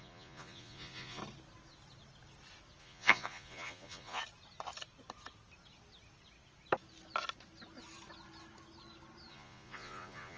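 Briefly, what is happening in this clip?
Chickens clucking in the background, between scattered clicks and knocks of utensils and food against a metal bowl.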